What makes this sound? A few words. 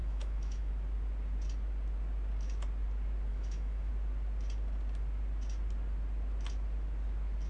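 clock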